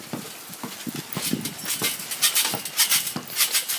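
Basketball dribbled on bare dirt and grass, giving a series of irregular dull thumps.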